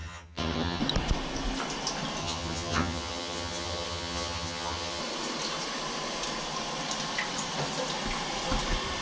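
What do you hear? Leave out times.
Water running from a bathtub spout through a Delta single-handle mixing valve into the tub.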